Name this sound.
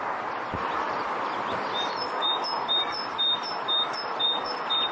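songbird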